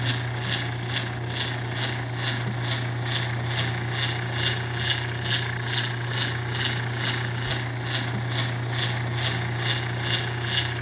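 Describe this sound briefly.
Home-built cat-petting machine running.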